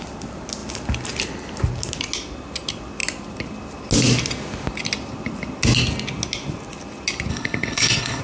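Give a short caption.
Clear plastic shrink wrap being torn and peeled off a cardboard Blu-ray box set.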